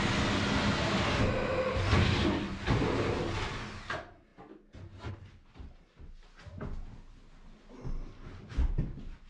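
Cordless drill with a hole saw cutting through plasterboard, running steadily and stopping about four seconds in. After that come scattered knocks and clicks of things being handled at the wall.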